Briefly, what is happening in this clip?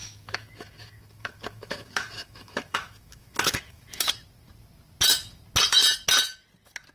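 Sharp metal clicks, clacks and scrapes of a compact AR-15 being assembled by hand, its parts handled and locked together; the clacks come in irregular groups with short pauses between them.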